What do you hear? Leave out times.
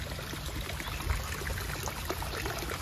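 Running water of a backyard koi pond.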